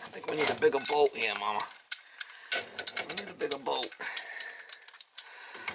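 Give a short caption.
Irregular metallic clinks and scrapes of a wrench and hands working on a boiler's gas valve and its threaded iron pipe fittings.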